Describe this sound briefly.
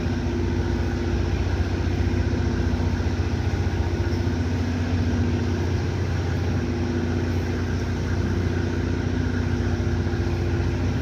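Passenger ferry Salvia Maru's engines running steadily while moored.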